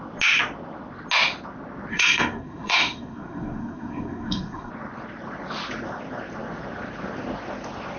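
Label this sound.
light switch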